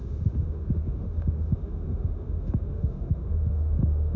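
Low, steady road rumble inside a moving car's cabin, with irregular light thumps.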